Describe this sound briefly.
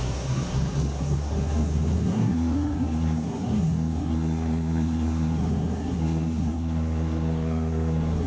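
Bombardier Dash 8 Q300 turboprop engines and propellers heard from inside the cabin, first running at low power as a rough rumble.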